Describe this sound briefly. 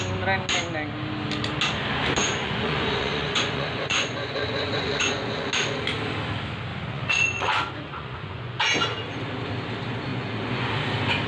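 Steady machine hum in a lathe shop.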